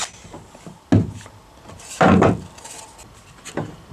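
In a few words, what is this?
cordless drill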